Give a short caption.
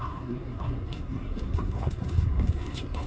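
Close-miked biting and chewing of crispy breaded fried chicken: crunching crust and wet mouth sounds, with crackles as pieces are pulled apart by hand.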